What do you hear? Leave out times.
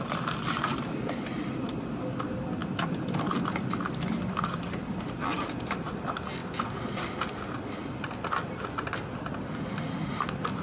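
Small plastic clicks and rattles from a hand-worked 1/34-scale die-cast front-loader garbage truck model as its arms lift a miniature dumpster and tip paper scraps into the hopper, with a few spells of paper rustling.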